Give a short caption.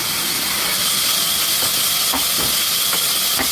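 Sawmill machinery running steadily with a high hiss and whine, and scattered short knocks.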